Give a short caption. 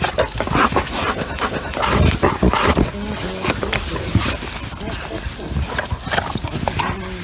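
Dogs, among them a Belgian Malinois and a Dogo Argentino, scuffling and moving about over gravel and leaf litter: an irregular run of footfalls, scrapes and clicks, with a few louder low bumps.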